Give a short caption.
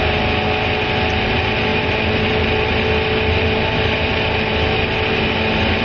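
Onboard sound of an open-cockpit racing car's engine running hard under load, with wind rush in the open cockpit.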